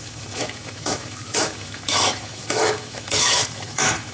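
Slotted steel spatula stirring thick semolina halwa in an aluminium kadai, scraping the pan in short strokes about every half second, starting about half a second in. The halwa is cooking in ghee and sugar syrup and is stirred until it thickens.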